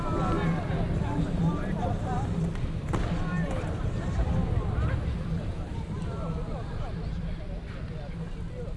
paris, rue brisemiche, hip hop and skater place
some hip hop dancer in front of a ghetto blaster disco machine. a single drunken skater crossing the place. In the background the fountain and a watching crowd.
international cityscapes - social ambiences and topographic field recordings